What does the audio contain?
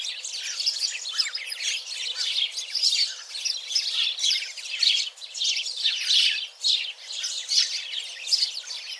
Sound effects > Animals
flock of sparrows 1
Flock of sparrows chirping. Location: Poland Time: November 2025 Recorder: Zoom H6 - SGH-6 Shotgun Mic Capsule
flock, tweeting, birds, chirping, sparrow